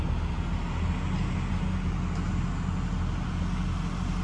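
A truck's engine idling, a steady low hum that does not change.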